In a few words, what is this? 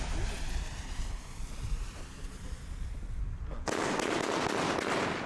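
fireworks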